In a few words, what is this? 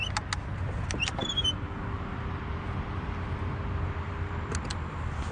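fishing reel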